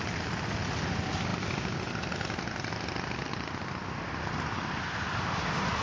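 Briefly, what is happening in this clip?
A long line of motorcycles riding past, their engines running in a steady stream of sound that swells and eases in waves as groups of bikes go by.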